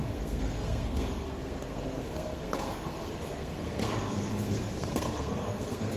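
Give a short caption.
Tennis balls struck with racquets in a practice rally.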